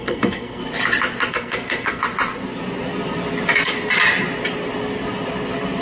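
A spoon clicking and tapping against the pot while a thick sauce is stirred: a quick run of light clicks, about five a second, then a short cluster of louder clicks a little later, over a faint steady hum.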